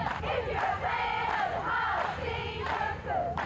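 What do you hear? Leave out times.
A squad of cheerleaders shouting a cheer together, many young women's voices in unison, loud and sustained.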